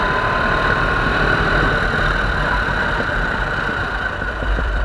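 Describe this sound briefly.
Go-kart engine heard close from on board while lapping, its pitch slowly rising under acceleration and falling off as the throttle is eased.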